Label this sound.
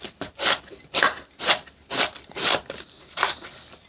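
knife chopping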